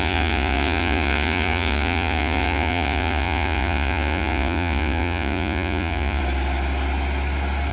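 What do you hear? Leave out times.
Hino 500 Ranger truck's diesel engine running steadily at low revs as it pulls slowly up a steep hairpin.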